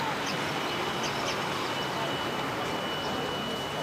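Outdoor ambience: a steady hiss of open air with a few faint, short bird chirps.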